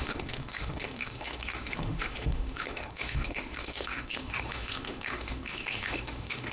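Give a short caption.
Close-miked chewing with wet lip smacking and tongue clicks, a dense run of small irregular mouth noises, as a mukbang host eats crawfish and ramen noodles.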